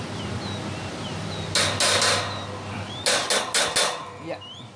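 The locking clips of a stand fan's front grille being tapped into place by hand: a couple of sharp knocks about two seconds in, then four quick knocks a second later.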